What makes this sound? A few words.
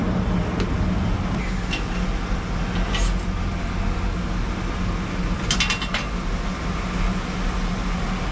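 machinery hum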